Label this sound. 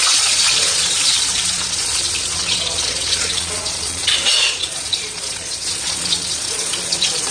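frying fish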